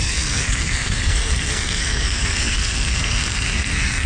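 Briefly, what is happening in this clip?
Fountain jet splashing steadily into its stone basin, with low wind rumble on the microphone.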